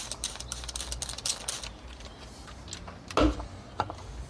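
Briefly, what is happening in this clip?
Small objects being handled on a counter: a run of quick clicks and rustles.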